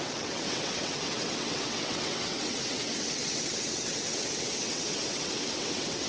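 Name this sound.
running water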